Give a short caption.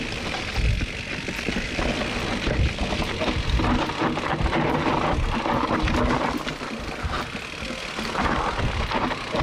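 Riding a full-suspension mountain bike down a dirt forest singletrack: the rush of wind on the camera microphone and tyres rolling over dirt and dry leaves, broken by frequent thuds and rattles as the bike hits bumps.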